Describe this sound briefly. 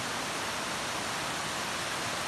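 Steady rushing of a mountain creek's falling water, an even hiss with no change in level.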